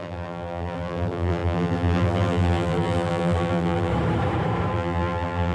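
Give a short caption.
Rhaetian Railway Ge 6/6 II electric locomotive approaching and passing close by at the head of a passenger train.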